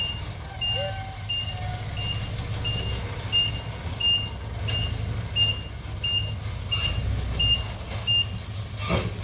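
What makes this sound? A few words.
reversing alarm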